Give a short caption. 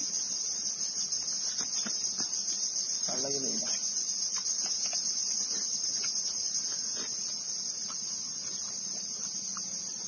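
Loud, steady, high-pitched insect chorus with a fine rapid pulsing, beneath it faint scraping ticks of a blade peeling green papaya.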